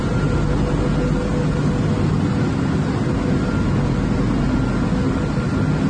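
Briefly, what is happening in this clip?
Full-automatic plastic tray washing machine running: a steady rush of water spraying inside the wash tunnel together with fan noise, with a faint steady whine over it.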